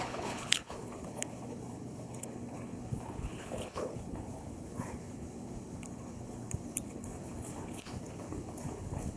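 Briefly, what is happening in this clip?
A Great Pyrenees playing with a tennis ball on rubber floor mats: scattered paw thumps, scuffs and knocks at irregular intervals, with a steady low hum underneath.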